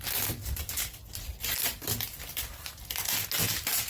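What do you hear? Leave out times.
Clear plastic wrap and tape crinkling and tearing as they are peeled off a cardboard patch taped over a cracked door glass pane, with irregular rustling and crackling.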